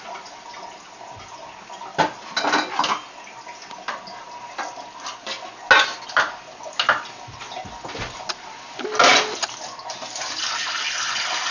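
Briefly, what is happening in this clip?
Kitchen clatter: scattered light clinks and knocks.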